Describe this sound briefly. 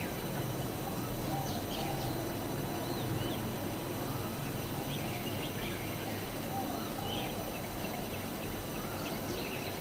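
Steady city background noise with scattered short, high chirps and twitters from small birds.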